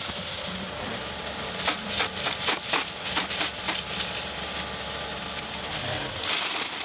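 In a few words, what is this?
tractor engine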